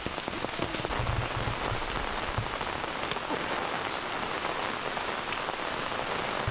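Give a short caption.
Steady rain falling, a dense hiss sprinkled with the ticks of individual drops.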